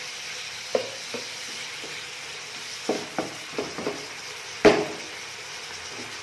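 Meat pieces sizzling in oil in a non-stick frying pan, with a steady hiss, while a spatula stirs them and knocks against the pan about eight times; the loudest knock comes about four and a half seconds in.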